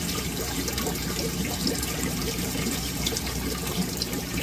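Aquarium water bubbling and splashing steadily at the tank surface from the aeration and circulation outlet, over a low steady hum.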